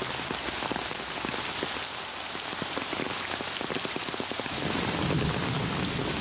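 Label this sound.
rain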